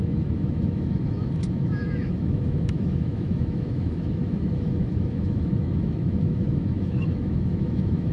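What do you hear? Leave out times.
Cabin noise of an Airbus A319-111 on final approach, heard from a seat over the wing: a steady rush of engine and airflow noise with a constant hum running through it.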